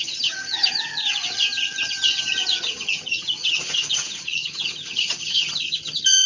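A crowd of chicken chicks peeping loudly and continuously, a dense stream of short falling chirps. Near the end a brief louder, harsher call stands out, and then the sound cuts off abruptly.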